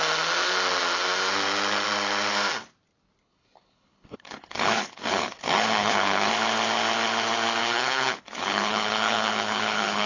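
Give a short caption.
Bosch PSB600RE hammer drill boring into concrete with an 8.5 mm masonry bit. The motor spins up with a rising whine and runs under load in long stretches.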